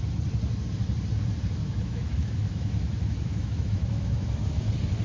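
Wind buffeting the microphone while riding on a moving motorbike: a steady, heavy low rumble mixed with road and traffic noise.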